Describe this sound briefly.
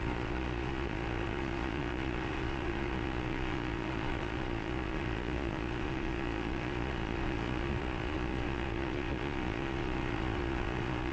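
Honda BF60 four-stroke outboard running steadily at full throttle, boat planing.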